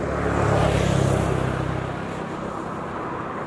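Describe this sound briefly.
Road traffic: two cars pass by one after the other.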